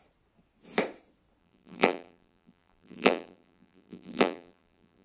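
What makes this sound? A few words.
blows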